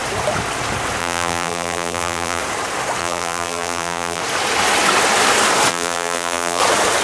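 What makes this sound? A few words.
ocean waves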